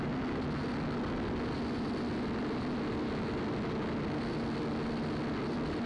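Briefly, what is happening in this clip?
Brushless motors and propellers of a 250-size FPV racing quadcopter, heard through its onboard camera's microphone: a loud, steady buzzing whine whose pitch dips and recovers slightly with throttle changes.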